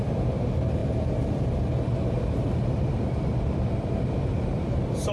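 Steady low road and engine noise heard from inside a vehicle's cabin while it cruises at highway speed.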